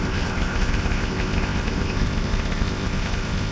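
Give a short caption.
An engine running steadily.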